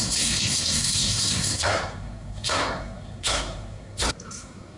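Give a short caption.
Kitchen tap running.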